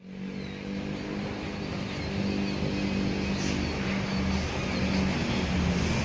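An engine running steadily with a low hum, growing gradually louder, over street and site background noise.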